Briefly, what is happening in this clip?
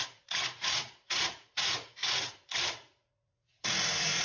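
Cordless impact wrench hammering on a gear puller's centre screw in about nine short trigger bursts.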